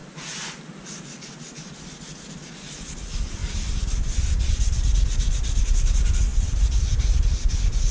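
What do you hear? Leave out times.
A cloth pad scrubbing dye into the bare wooden top of a guitar body: a steady rubbing hiss over a heavy low rumble.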